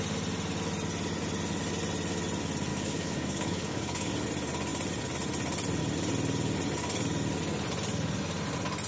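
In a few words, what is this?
small engine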